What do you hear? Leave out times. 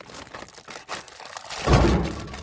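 Kitchen knife chopping a garlic clove on a wooden cutting board.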